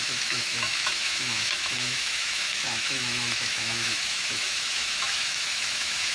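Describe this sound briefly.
Bite-size pieces of rib eye sizzling steadily in a hot frying pan, with scattered clicks and scrapes of a metal fork turning the meat against the pan.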